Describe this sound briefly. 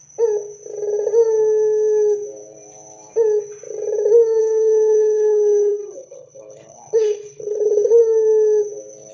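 Barbary dove (puter) cooing loudly over and over.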